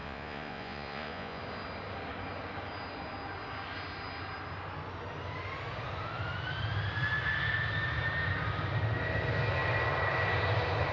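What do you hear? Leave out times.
Boeing 737-800 airliner's CFM56-7B turbofan engines spooling up for takeoff.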